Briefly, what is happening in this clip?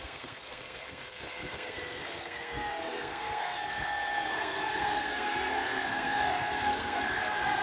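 Electric hand drill mounted in a makeshift bench drill stand, running steadily with a 3/4-inch spade bit boring an angled hole into a pine board.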